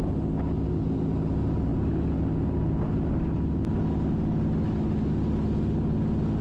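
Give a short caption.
Charter fishing boat's engine running steadily at cruising speed, a loud, even drone with the rush of the wake along the hull.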